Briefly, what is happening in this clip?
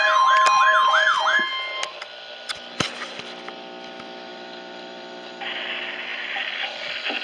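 Several NOAA weather alert radios sounding their alarms together for a Required Weekly Test.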